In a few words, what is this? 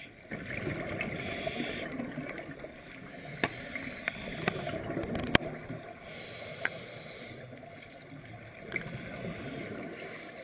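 scuba bubbles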